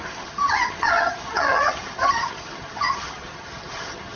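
Four-week-old Airedale terrier puppy whimpering: a run of about five short, high cries, the middle ones loudest.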